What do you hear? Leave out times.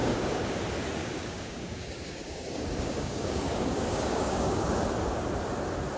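Ocean surf breaking and washing up a sandy beach, a steady rushing that swells and eases with the waves.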